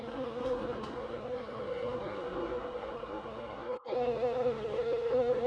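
A steady mechanical hum with a hiss, like a small fan or ventilation motor running. It breaks off for an instant about three and a half seconds in, then carries on slightly louder.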